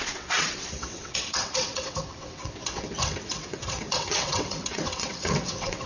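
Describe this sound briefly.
Clicks, knocks and clatter of test gear being handled on a wooden workbench: an in-line RF wattmeter lifted and coax cables moved about.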